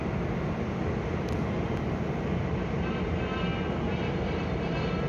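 Seoul Subway Line 1 train approaching through the tunnel toward the underground platform: a steady rumble, with a faint high whine coming in about two and a half seconds in.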